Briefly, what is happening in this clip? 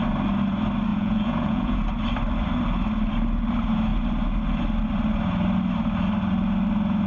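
Sandrail's engine running steadily while the buggy cruises over a sandy dirt track, with no big revving.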